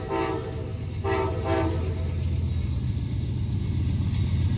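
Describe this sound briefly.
Amtrak passenger locomotive's chord air horn sounding for a grade crossing as the train approaches.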